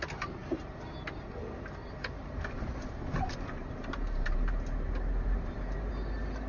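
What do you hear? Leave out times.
Scania R440 truck's diesel engine running, heard from inside the cab.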